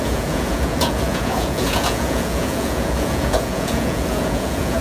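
Metal ladle scraping and clanking against a wok as a large load of fried rice is stir-fried, the clanks coming irregularly about every second, over the steady rushing noise of the gas wok burner.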